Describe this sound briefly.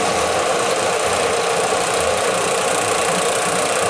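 Bench-top combination belt and disc sander running steadily.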